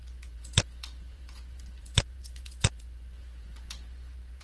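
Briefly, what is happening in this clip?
Computer mouse clicking: five sharp single clicks at uneven intervals over a low steady hum.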